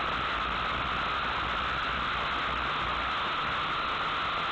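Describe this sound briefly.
Loud, steady engine noise of a vehicle heard from on board, with no rise or fall in pitch.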